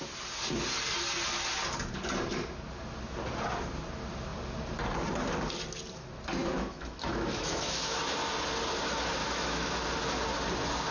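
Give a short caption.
Water rushing in a commercial dish pit, with dishes and pans knocking and clattering.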